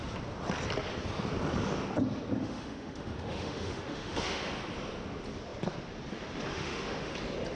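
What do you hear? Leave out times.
Ice hockey play: a continuous scraping hiss of skates on the ice, with a handful of sharp clacks from sticks and puck.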